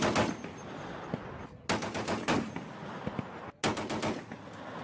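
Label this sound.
machine gun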